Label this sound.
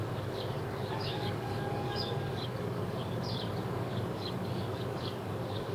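chirping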